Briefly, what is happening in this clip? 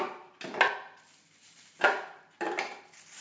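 Frozen banana chunks knocking one after another into an empty plastic blender jug, about ten hard knocks, with the crinkle of cling film as the pieces are unwrapped.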